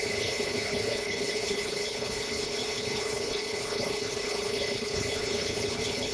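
2012 Chevrolet Avalanche engine idling with a steady high whine, its transmission pump pushing fluid out through the disconnected cooler line during a cooler flush.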